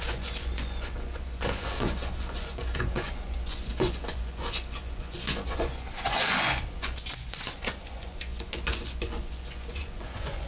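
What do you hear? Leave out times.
A handheld steam cleaner hissing in two long blasts.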